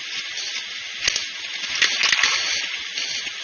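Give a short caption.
Felt-tip marker rubbing on paper, a faint steady hiss. A few sharp clicks cut through it.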